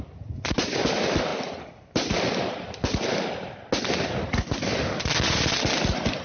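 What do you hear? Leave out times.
Small Category 2 (F2) consumer fireworks going off: rapid launches and bangs with dense crackling bursts.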